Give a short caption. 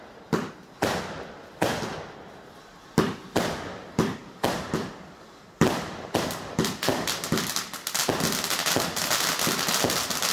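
Fireworks launched from the ground in a rapid barrage.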